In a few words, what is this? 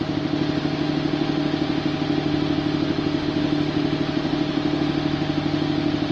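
rocket motor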